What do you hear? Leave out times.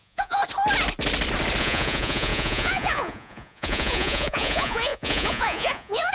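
Four long bursts of rapid automatic gunfire from submachine guns, with brief gaps between them.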